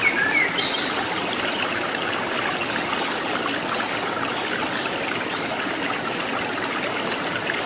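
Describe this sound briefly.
Steady rushing noise like a flowing stream, with about five brief high chirps scattered through it.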